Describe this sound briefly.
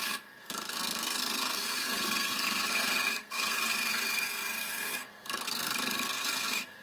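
Turning tool scraping and cutting a wooden workpiece spinning on a wood lathe.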